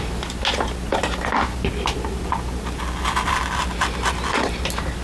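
Fingers picking at and peeling the tape off a small cardboard box, heard as scattered light clicks and scratches, with a short scratchy stretch near the middle.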